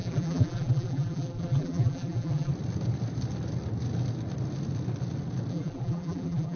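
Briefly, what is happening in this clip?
Mazda 3 driving in heavy rain, heard from inside the cabin: a steady low rumble of the car on the road, with rain hitting the car's body.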